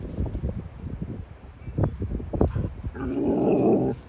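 Great Pyrenees–poodle mix dog scuffling in the grass, then, about three seconds in, a low, rough dog vocalisation lasting about a second that stops abruptly.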